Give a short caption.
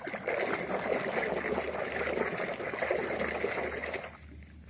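Water sloshing and splashing in a plastic basin as a hand scrubs a muddy plastic toy under the surface.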